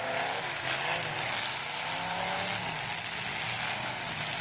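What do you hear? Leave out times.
Many demolition derby cars' engines revving at once, their pitches rising and falling over and over as the cars accelerate, back up and ram one another, over a steady din of engines.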